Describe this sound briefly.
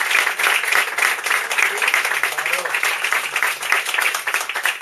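A small audience applauding: dense clapping starts just after a poem ends, holds steady.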